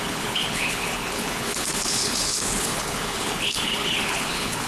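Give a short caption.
Peeled orange segments being pulled apart by hand.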